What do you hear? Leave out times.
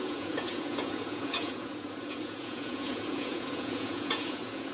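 Stir-fry sizzling in a metal wok while a metal spatula scrapes through the long beans and tempeh.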